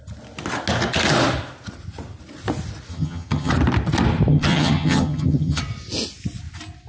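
Plastic filler lid on a field sprayer's tank being handled and shut: a series of knocks and scrapes of plastic on plastic, loudest about one and a half seconds in and again about four and a half seconds in.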